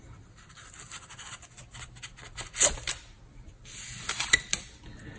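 Hoppe's BoreSnake being pulled through a 9 mm Glock pistol barrel from the chamber end, a faint rubbing swish in two strokes. A sharp click comes about two and a half seconds in, and a few lighter clicks come near the end.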